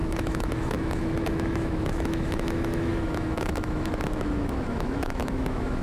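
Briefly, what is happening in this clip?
Motorcycle engine running at a steady cruising pitch, buried in loud wind blast buffeting the microphone.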